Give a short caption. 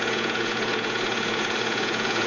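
Movie projector running: a loud, steady mechanical whir with a rapid, even clatter, unchanging throughout.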